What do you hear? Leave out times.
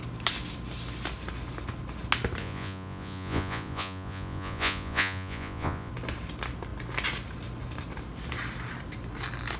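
White paper being folded and creased by hand on a tabletop: irregular rustling and crinkling, with short sharp clicks and taps as fingers press down the folds.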